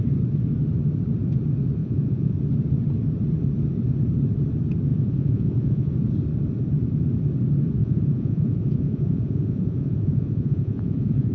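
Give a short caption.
Steady cabin noise inside a Boeing 787-9 airliner in flight: a constant low rumble of airflow and engines, unchanging throughout.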